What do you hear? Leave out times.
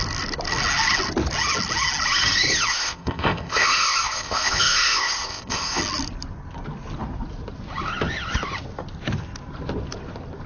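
Fishing reel working against a hooked dourado (mahi-mahi).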